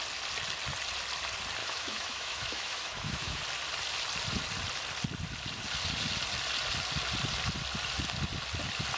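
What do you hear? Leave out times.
Chicken wings deep-frying in hot soybean oil, a steady sizzle with irregular crackles and pops.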